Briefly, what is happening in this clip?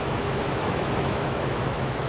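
Steady wash of sea and wind, with a low steady hum underneath.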